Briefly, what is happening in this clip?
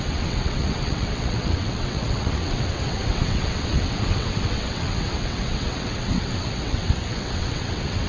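Ban Gioc waterfall's multi-tiered cascade crashing into the river close by: a steady, loud rush of falling water.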